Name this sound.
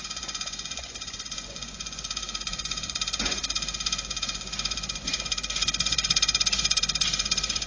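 refrigerator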